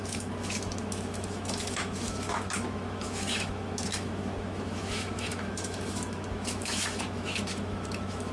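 Scattered light clicks, taps and rustles of cosmetic packaging and products being handled on a table, over a steady low hum.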